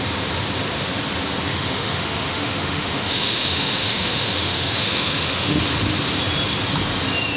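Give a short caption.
Interior sound of an R62A subway car: a steady rumble and hiss.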